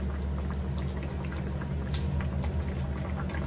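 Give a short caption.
Wild boar chops simmering in a pan of whiskey sauce, a faint bubbling crackle, with a few sharp clicks of metal tongs against the frying pan as the chops are lifted out. A steady low hum runs underneath.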